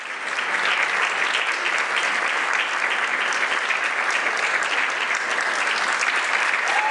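Audience applauding steadily, fading in at the very start.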